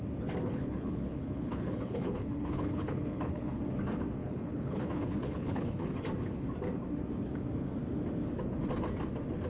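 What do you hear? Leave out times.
A Takeuchi TB2150 excavator's diesel engine running steadily under load while it digs and loads a dump truck, with frequent irregular knocks and clunks from the hydraulics, bucket and dirt.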